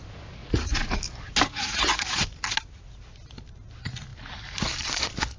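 Dry birch bark and small dry sticks being torn and snapped by hand for kindling, in two bouts of tearing and crunching with a few sharp snaps in the first.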